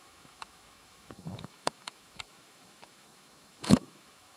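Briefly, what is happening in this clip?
Scattered soft clicks and rustles of handling as monkeys clamber over a seated person and paw at a bag.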